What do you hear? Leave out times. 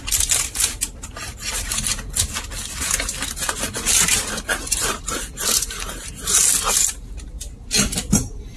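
Kitchen knife sawing back and forth through the crisp, freshly baked crust of a loaf, a series of rasping scrapes with short pauses between strokes.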